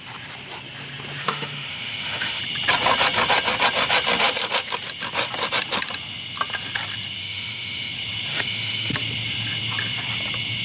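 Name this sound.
knife carving wood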